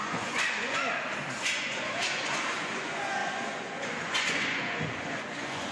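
Ice hockey play up close: sticks and puck clacking sharply several times over a steady scrape of skates on the ice, with voices shouting.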